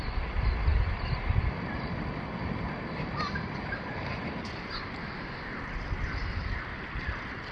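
Outdoor coastal ambience: a steady low rumble with a few faint bird calls scattered through it.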